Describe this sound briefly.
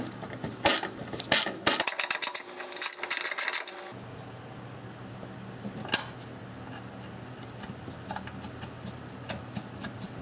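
Socket wrench on an extension threading in splash-shield bolts: scattered metallic clicks and clinks of the socket and bolt.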